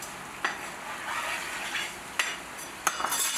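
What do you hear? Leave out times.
A metal skimmer scrapes, stirs and knocks against the side of a large plov kazan full of rice in steaming liquid.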